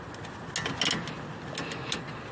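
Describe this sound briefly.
Hand ratchet with a 14 mm socket clicking in short irregular bursts as it is swung back and forth on the rear brake caliper bolts.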